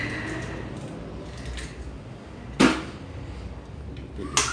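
Eggs being broken by hand over a blender jar: a sharp knock of shell or egg about three seconds in, and another near the end.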